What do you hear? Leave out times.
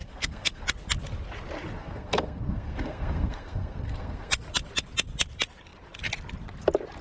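Small waves washing and sloshing among oyster-encrusted shoreline rocks, with wind on the microphone and many sharp clicks and crackles, some in quick runs.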